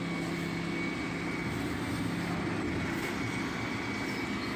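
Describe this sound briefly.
Refuse collection lorry's diesel engine running with a steady low hum and a thin, steady high whine.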